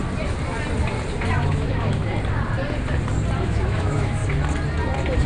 Hemu Rd., Yilan City - the Night Market
Walking through the Night Market, Traffic Sound, Tourist, Various shops voices
Sony PCM D50+ Soundman OKM II